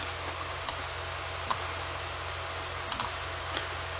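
A few sharp computer mouse clicks, spaced out with two close together near the end, over a steady low hum.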